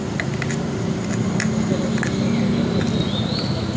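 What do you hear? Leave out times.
Puppy chewing and gnawing on a bone.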